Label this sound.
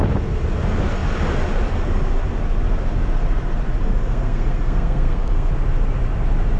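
bus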